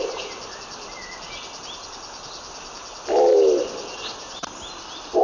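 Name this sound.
pigeon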